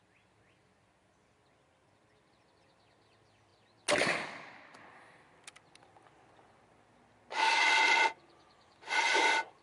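Cut-down percussion-cap muzzleloader firing a single black-powder shot about four seconds in, with a short ringing tail. Then two steady, hollow hoots, the second shorter, as the barrel is blown down after the shot.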